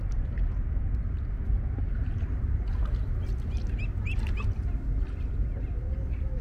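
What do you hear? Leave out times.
Waterfowl calling over a steady low rumble.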